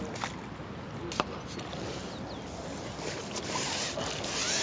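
Water splashing and running off a landing net as a bream is netted and lifted out of the lake, loudest near the end. Two sharp knocks come about half a second and one and a half seconds in.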